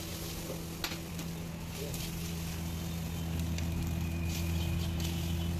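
Rice sizzling as it is stir-fried in a hot iron wok over a gas burner, with a long metal ladle scraping and clicking against the pan, over a steady low hum. The frying grows a little louder about three and a half seconds in.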